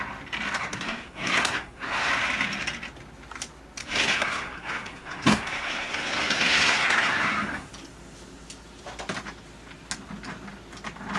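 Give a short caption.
Wooden toy train engines and track pieces handled on a wooden train table: clacks and knocks of wooden pieces, with long stretches of rattling as an engine's wheels are pushed along the wooden track.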